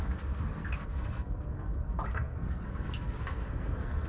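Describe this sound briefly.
Wind rumbling on the microphone, with water lapping and slapping against a small boat's hull in short, irregular splashes and clicks.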